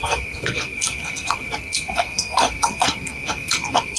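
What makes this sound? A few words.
chewing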